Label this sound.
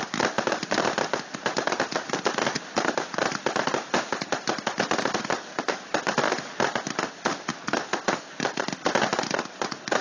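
fireworks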